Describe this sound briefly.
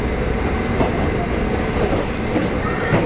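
Interior running noise of a TRA EMU400 electric multiple unit.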